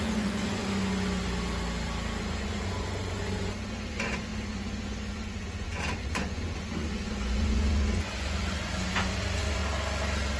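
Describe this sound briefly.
Chevrolet Colorado ZR2 Bison pickup's engine running at low revs in four-wheel-drive low range, no differentials locked, as the truck crawls up a steel articulation ramp, with a few short knocks.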